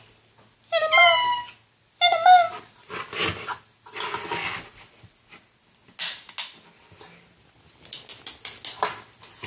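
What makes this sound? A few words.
cat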